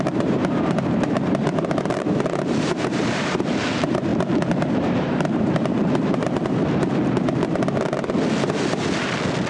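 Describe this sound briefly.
Fireworks finale barrage: a dense, unbroken rapid-fire stream of bangs and crackles with no letup, swelling into brighter crackling flurries a few times.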